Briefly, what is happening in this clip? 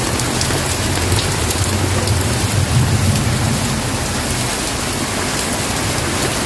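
Heavy rain falling steadily on pavement and nearby surfaces.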